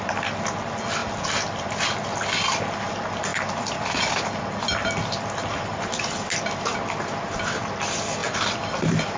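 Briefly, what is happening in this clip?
Corgis eating watermelon: wet chewing, slurping and licking of the juicy flesh.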